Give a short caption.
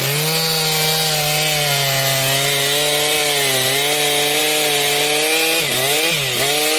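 Two-stroke Stihl chainsaw at full throttle cutting through a thick trembesi trunk, its engine pitch dipping and recovering as the chain bogs in the wood.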